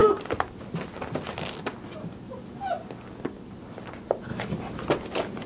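A Samoyed puppy gives a short high yelp that falls in pitch, followed by scattered light taps and scuffles of the puppies at play and a brief small squeal about two and a half seconds in.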